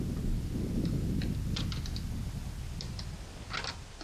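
Light metal clicks and taps, about a dozen scattered over a few seconds, as a screwdriver tip is seated and turned in the screw of a bull ring truck tie-down.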